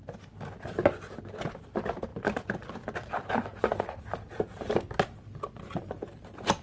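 Cardboard fishing-reel box being handled: the flap and insert scraping and rustling, with many small clicks and taps and one sharper tap near the end.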